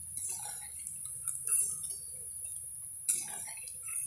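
Steel wire-mesh skimmer clinking and scraping against a steel wok as fried pakoras are lifted out of the oil, a few separate knocks with the loudest about three seconds in, over a steady hiss of oil frying.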